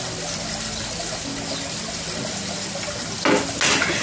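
Two sharp knocks about three and a half seconds in, a third of a second apart: emptied glass beer bottles set down hard on a table.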